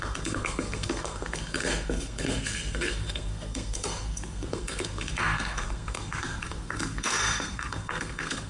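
Metal spoon briskly beating a thin egg-and-oil batter in a ceramic bowl: rapid clicks and scrapes of metal against the bowl, with a couple of longer scrapes in the second half.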